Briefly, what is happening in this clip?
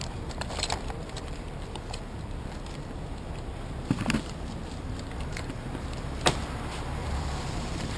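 Metal climbing and rigging hardware clinking a few times as a climber handles a rigging rope.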